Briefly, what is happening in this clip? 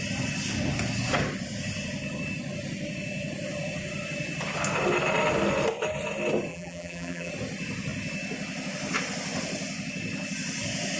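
Injection moulding machine running through a moulding cycle on a refrigerator panel mould: a steady hydraulic pump hum with a thin whine.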